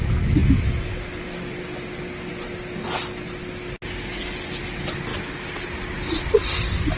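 Close handling of a corrugated cardboard mask: light scrapes, rustles and small taps of the cardboard with rumbling handling noise, quieter in the middle and building again near the end.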